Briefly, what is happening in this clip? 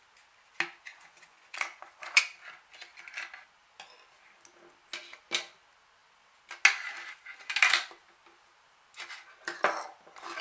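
Small screwdriver prying and scraping at the plastic case and cells of an opened laptop battery pack.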